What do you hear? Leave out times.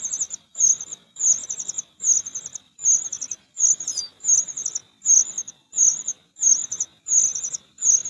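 Common cuckoo chick begging.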